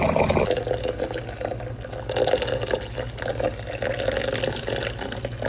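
Water pouring onto ground coffee in a brewer, cutting off sharply less than a second in, followed by fainter trickling and drips.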